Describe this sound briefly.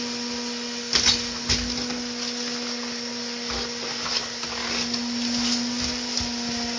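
A steady motor hum with a high whine.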